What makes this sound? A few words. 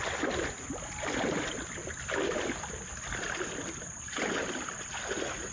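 wading footsteps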